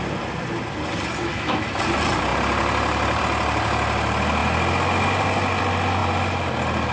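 Diesel farm tractor engine running steadily under load as it pulls a trolley loaded with sand, a low even engine note. A single short knock sounds about one and a half seconds in.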